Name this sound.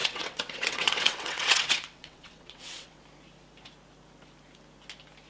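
paper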